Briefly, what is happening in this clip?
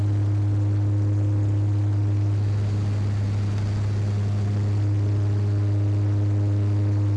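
Turboprop airliner's engines and propellers at takeoff power, heard inside the cabin during the takeoff roll: a loud, steady drone with a strong low hum.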